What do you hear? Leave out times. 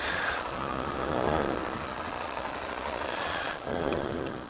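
Motorcycle engine running at low speed as the bike rolls slowly.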